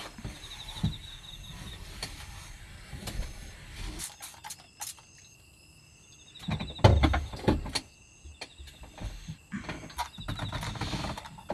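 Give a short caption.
Foil-lined plastic inner bag of a snack box crinkling and tearing open.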